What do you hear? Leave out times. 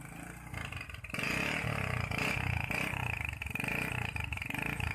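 Honda C-series single-cylinder four-stroke motorcycle engine running through an aftermarket kleper exhaust with a duck-neck header pipe, its revs rising and falling in repeated blips.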